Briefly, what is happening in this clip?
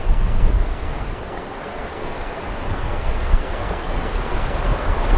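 Wind rumbling on the microphone over choppy water lapping.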